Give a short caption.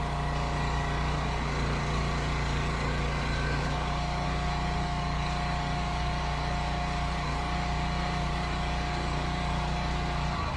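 Small gasoline engine of a 22-ton hydraulic log splitter running steadily, driving the hydraulic pump while logs are split.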